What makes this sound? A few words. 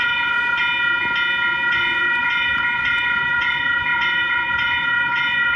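crossing bell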